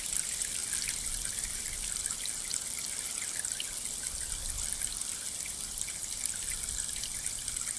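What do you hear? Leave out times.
Rainstick turned upright.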